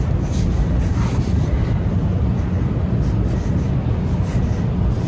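Pencil scratching on sketchbook paper in a series of short strokes, over a steady low rumble.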